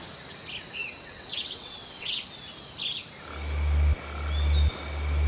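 Rainforest ambience: a few short bird chirps in the first half, then steady high insect tones. From just past halfway a deep pulsing throb begins and is the loudest sound; each pulse swells and cuts off sharply, about every three-quarters of a second.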